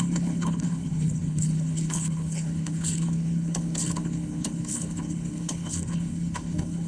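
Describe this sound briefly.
Ratcheting spanner clicking in short irregular runs as it turns the bolts of a homemade puller drawing off a scooter's CVT variator roller boss, with occasional metal clinks. A low steady hum runs underneath and slowly fades.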